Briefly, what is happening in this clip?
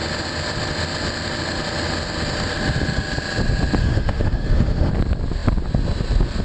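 Copeland three-phase semi-hermetic refrigeration compressors and condenser fans running, a steady machinery hum with a constant high whine.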